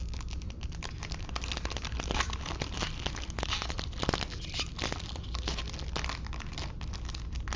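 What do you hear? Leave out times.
Foil wrapper of a Topps Chrome baseball card pack being torn open and crinkled by hand, an irregular crackling that runs without a break.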